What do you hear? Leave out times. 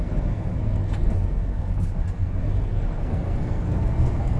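Volvo B10BLE single-deck bus on the move, heard from inside the saloon: a steady low engine and road rumble.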